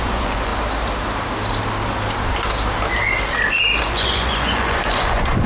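A plastic diesel fuel-filter cover being handled and seated on its housing: a few light clicks and low knocks that build near the end. Faint bird chirps over a steady outdoor background hiss.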